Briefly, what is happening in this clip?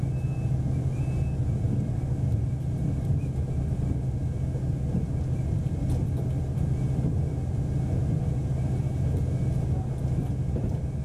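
A Taiwan Railways DR3000 diesel multiple unit under way, heard from on board: a steady diesel engine drone over the wheel and rail running noise.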